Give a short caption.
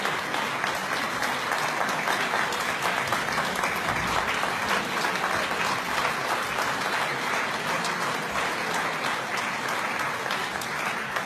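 Concert audience applauding steadily, many hands clapping together.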